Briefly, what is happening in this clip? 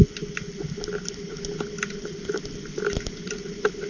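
Underwater sound through a GoPro's waterproof housing: a steady low hum with scattered clicks and knocks, a few of them sharp and loud.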